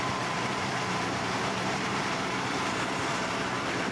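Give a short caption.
Feucht OB Future II fallen-fruit harvester at work: an engine running steadily under a constant clatter and hiss of the pickup and cleaning conveyor handling apples, leaves and grass.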